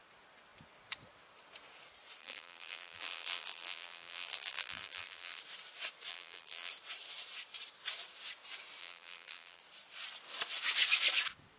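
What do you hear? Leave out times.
Close-up rustling and scratchy rubbing of gloves being pulled on and worked over the hands, in a quick irregular run of rubs.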